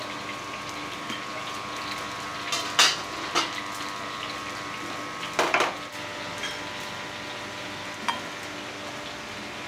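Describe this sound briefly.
Commercial kitchen at work: a steady hum from the wok burners and extractor fan.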